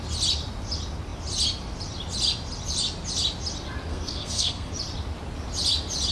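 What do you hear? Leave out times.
Small birds chirping.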